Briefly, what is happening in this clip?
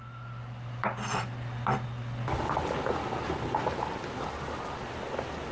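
Kitchen knife chopping fish cake and vegetables on a wooden cutting board.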